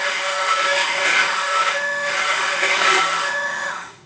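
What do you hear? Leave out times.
Handheld rotary tool running at a steady high whine, its bit grinding excess PLA out of the bearing pocket of a 3D-printed gear.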